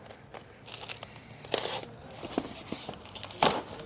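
A large flat cardboard shipping box being opened by hand: cardboard tearing, scraping and rustling in short irregular rasps, with a louder rip about halfway through and a sharp knock near the end.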